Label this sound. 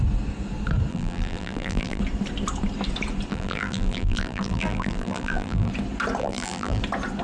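pouring liquid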